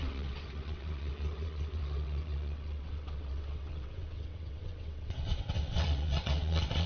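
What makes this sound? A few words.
truck engine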